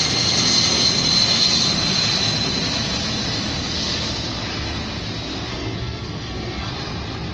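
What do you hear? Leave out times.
Boeing C-17 Globemaster III's four turbofan engines at takeoff power as the jet climbs out overhead.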